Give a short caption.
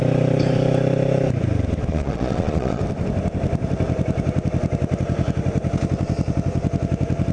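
Kawasaki Ninja 650R's parallel-twin engine ridden at low speed.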